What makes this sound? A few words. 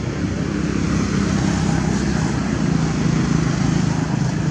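engine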